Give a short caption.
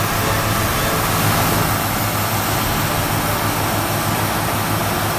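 JCB Fastrac tractor running close by: a steady engine noise with a strong low hum and a broad hiss over it.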